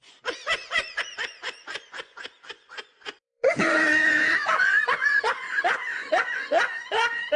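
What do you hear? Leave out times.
Laughter.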